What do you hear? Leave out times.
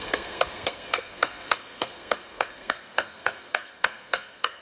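Wooden mallet striking a chisel to hollow out the bowl of a carved wooden cup (kuksa).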